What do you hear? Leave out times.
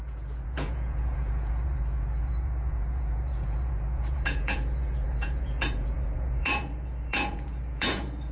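Hammer striking a steel bushing driver, driving a new kingpin bushing into a truck's steering knuckle.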